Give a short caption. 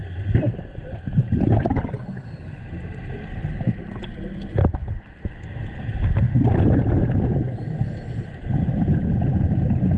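Scuba diver breathing through a regulator underwater.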